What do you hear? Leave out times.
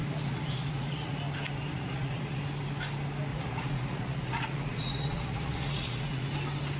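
An engine running steadily with a low drone.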